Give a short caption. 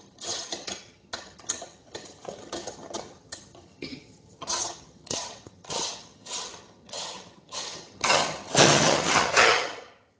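Hand socket ratchet clicking in repeated back-and-forth strokes while loosening a bolt on the engine.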